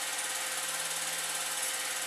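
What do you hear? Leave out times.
Old 8mm film projector running, a steady mechanical whir of its motor and film mechanism with a low hum underneath.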